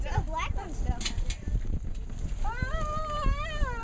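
People's voices: a short exclamation in the first second, then one long, high-pitched, drawn-out vocal cry from about two and a half seconds in to the end, over a low rumble.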